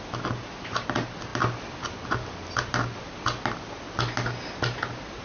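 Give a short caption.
Piercing tool pricking holes through a paper tag, its point pushed through the holes of a ruler.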